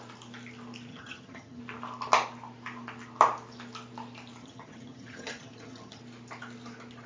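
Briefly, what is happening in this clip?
A 10-week-old bullmastiff puppy chewing and crunching the bones of a frozen chicken wing: wet mouth noises broken by sharp cracks.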